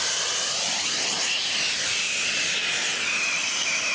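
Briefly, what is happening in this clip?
Steady, loud hiss of a hand cutting torch's gas jet while cutting steel plate, with a faint wavering whistle in it.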